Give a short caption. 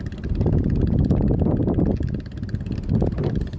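Wind buffeting the microphone in a loud, uneven low rumble, over waves washing around a small boat, with a few brief sharp knocks.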